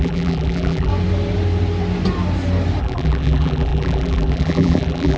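Narrow-gauge passenger train running along the track, heard from an open carriage window: a steady low rumble and hum from the wheels and carriage, with a few light clicks and a louder, rougher stretch near the end.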